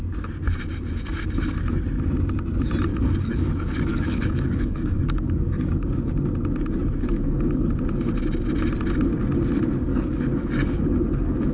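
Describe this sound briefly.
Schempp-Hirth Nimbus 3D glider on its aerotow takeoff roll, heard inside the cockpit: a loud rumble of the wheel running over the runway mixed with airflow over the canopy.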